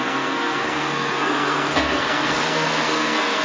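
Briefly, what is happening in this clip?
Samsung Navibot robot vacuum running as it drives off a rug onto tile: a steady whir of its motor and brushes with a faint whine.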